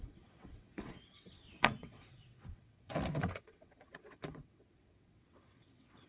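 Handling and rummaging noises: a few sharp knocks, the loudest about two seconds in, and a short rustle just after three seconds, as a handheld phone is moved about among things.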